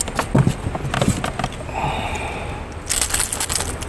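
Handling noise from a freshly landed fish on a boat: a few sharp knocks, then a quick burst of rattling clicks about three seconds in as the fish is clamped in a metal lip grip.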